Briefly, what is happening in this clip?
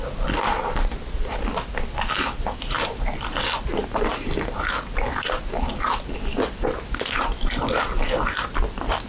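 Close-miked eating of croffles (crisp croissant waffles): repeated crunching bites and chewing.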